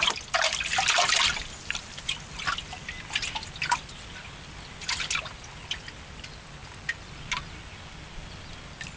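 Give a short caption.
Water trickling and dripping around a small fishing boat.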